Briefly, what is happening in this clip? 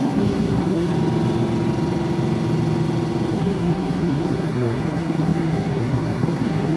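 A sailing yacht's engine running steadily, heard from inside the cabin.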